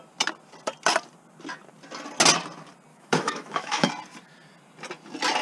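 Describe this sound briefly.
Empty glass bottles and drink cans clinking and clattering as they are dropped one after another into sorting bins and a bucket.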